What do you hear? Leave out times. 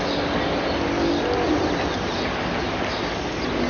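Steady outdoor din of distant vehicles, with faint bird chirps high above it.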